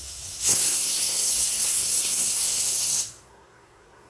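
Hot coconut oil sizzling loudly in a frying pan with dried red chillies, urad dal and mustard seeds frying in it for a tempering. The hiss starts suddenly and cuts off abruptly after about two and a half seconds.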